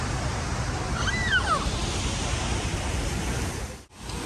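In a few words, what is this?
outdoor ambience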